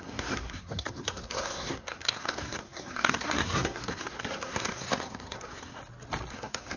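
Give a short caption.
Packing paper and wrapping crinkling and rustling as it is pulled out of a cardboard box. A few light clicks come first.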